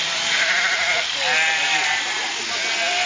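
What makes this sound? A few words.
sheep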